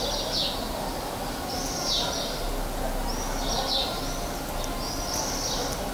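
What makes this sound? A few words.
bird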